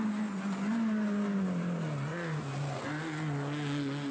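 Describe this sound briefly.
Rally car engines at full throttle, two cars one after the other.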